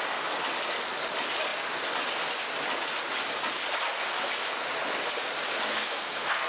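KingJime rotary shear cut-to-length line running, thin sheet metal feeding through and being cut to length. It makes a loud, steady mechanical clatter and hiss, with a few sharper clacks.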